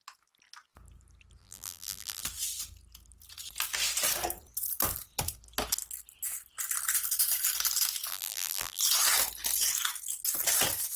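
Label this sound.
foil and knife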